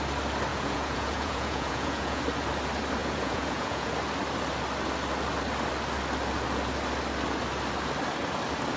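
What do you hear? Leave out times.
Steady rush of falling water from a waterfall.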